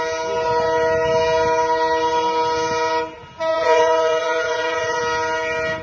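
Railway locomotive air horn sounding a long blast that breaks off about three seconds in, followed at once by a second long blast; several notes sound together as a chord.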